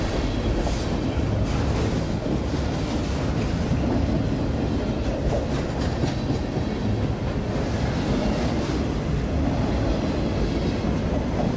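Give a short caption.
CSX freight train of boxcars rolling past at close range: a loud, steady rumble with the wheels clacking over rail joints.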